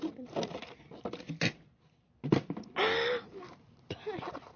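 A partly filled plastic water bottle knocking and clattering on concrete, a few sharp knocks spread out with the strongest about one and a half seconds in and another just before the halfway mark. About three seconds in comes a short, loud, breathy vocal cry.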